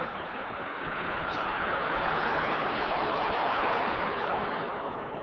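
A vehicle passing on the street, its tyre and road noise swelling to a peak mid-way and fading out, with faint voices in the background.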